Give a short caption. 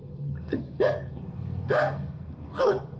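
A woman hiccuping repeatedly.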